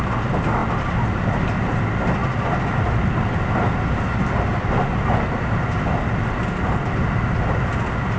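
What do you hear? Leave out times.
Steady rumble and rattle of an electric train running at speed, heard from inside the carriage, with a few louder knocks from the track.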